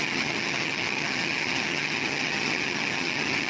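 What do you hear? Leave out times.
Muddy river water pouring over a low concrete weir and churning through the rapids below it: a steady, unbroken rush of white water.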